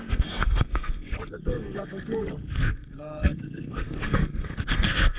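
Indistinct voices talking, with several sharp knocks and scraping about half a second in as the action camera is handled, over low rumbling wind noise on the microphone.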